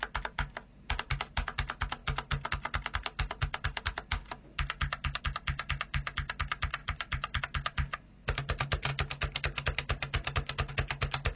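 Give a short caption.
Stock Eyooso K-620 mechanical keyboard with Outemu Red linear switches and stock PBT keycaps, typed on in fast bursts of key clacks broken by brief pauses.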